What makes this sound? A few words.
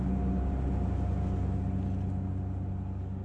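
engine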